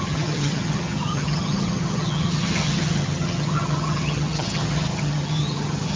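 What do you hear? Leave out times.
Outdoor ambience: a steady low hum under faint, short high chirps.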